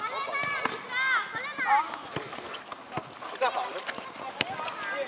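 Footballers shouting during play on a five-a-side pitch, with a few short sharp knocks of the ball being kicked.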